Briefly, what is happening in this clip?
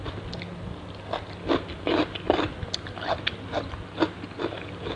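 Close-up crunchy biting and chewing of raw shrimp in fish sauce, made crisp by a soda-water soak.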